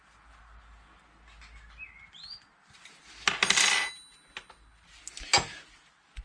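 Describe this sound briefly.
Scattered metallic clicks, knocks and short scrapes as a motorcycle gear-shift linkage rod clamped in a steel bench vise is twisted and worked by hand, trying to free a joint seized with corrosion.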